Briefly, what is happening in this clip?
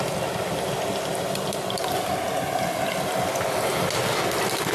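Flat pan of liquid boiling hard on a wood-fired barrel stove: a steady bubbling hiss with sharp crackles from the burning wood.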